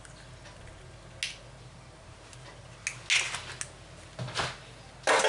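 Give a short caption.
A carbon steel frying pan and kitchen utensils being handled.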